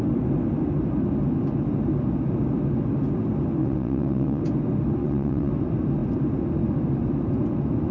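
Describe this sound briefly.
Jet airliner cabin noise in flight: a steady, low rushing drone of engines and airflow heard from a window seat.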